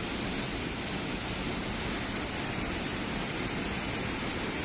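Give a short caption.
Water rushing out of a dam's open spillway gates and crashing into the river channel below, a steady, loud, unbroken rush.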